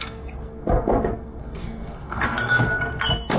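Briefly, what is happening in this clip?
Bar tools and glassware handled on a counter.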